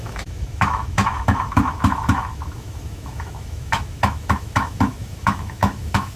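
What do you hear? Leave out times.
A metal masher pounding garlic cloves in a steel pan.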